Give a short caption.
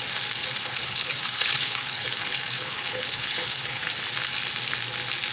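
Pistachio-crusted chicken breasts frying in hot oil in a skillet: a steady sizzling hiss with many fine crackles throughout.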